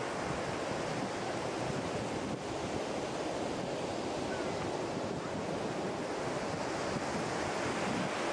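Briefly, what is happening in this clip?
Atlantic Ocean surf breaking on a sandy beach.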